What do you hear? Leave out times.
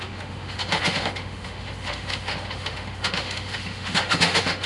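Hitachi ZX30U-5A mini excavator's diesel engine running steadily while the boom, arm and bucket are worked, with a few sharp knocks from the front linkage.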